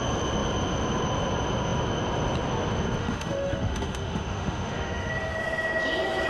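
Shinkansen bullet train noise at a station platform: a steady rumble with a thin high whine that fades about six seconds in. There are a few light knocks near the middle, and a steady high tone begins about five seconds in.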